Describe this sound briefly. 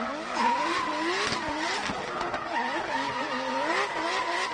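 Race car drifting: the engine revs rise and fall over and over with the throttle while the rear tyres squeal and skid continuously as they spin up smoke.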